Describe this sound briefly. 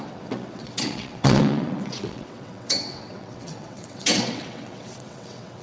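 Flathead axe and halligan bar being unclipped and pulled from their mounting brackets in a fire engine compartment: a string of metal clanks and knocks.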